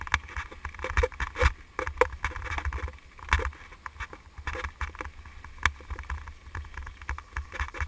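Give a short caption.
Mountain bike riding over a rough, stony dirt track: a continuous jumble of irregular knocks and rattles as the bike jolts over stones and ruts, over tyre noise on gravel and a low wind rumble on the microphone.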